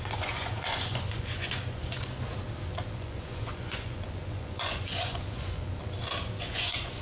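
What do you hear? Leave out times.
Pen-style craft knife cutting through layered cardstock: irregular short scratches and sharp clicks as the blade is drawn along the edge.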